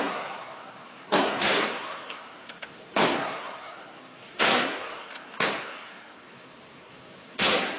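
MP5-style submachine gun fired as single shots at an uneven pace: seven sharp reports over about eight seconds, two of them close together about a second in. Each shot rings out in a long echo off the concrete of the indoor range, with faint clinks between the shots.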